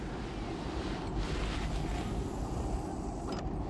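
Steady low rumble of outdoor background noise, with no distinct event standing out.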